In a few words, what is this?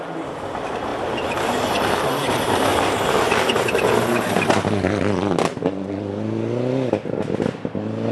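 rally car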